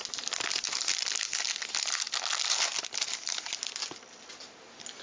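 Shiny trading-card pack wrapper crinkling and crackling as the pack is torn open and the cards pulled out, dying down about four seconds in.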